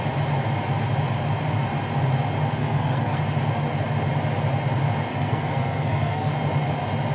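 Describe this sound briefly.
A steady low hum.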